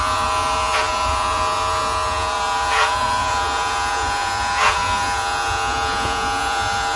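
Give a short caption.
Electric hair clipper running with a steady buzz as it cuts hair over a comb.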